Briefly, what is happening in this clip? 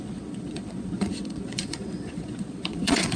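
A cardboard advent calendar door being pried open and a small toy worked out of the plastic tray behind it: scattered clicks, taps and crinkles.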